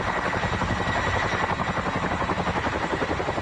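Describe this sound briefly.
Boeing Chinook tandem-rotor helicopter hovering with a heavy underslung load: a steady, rapid beat of rotor blades, with a faint high whine running under it.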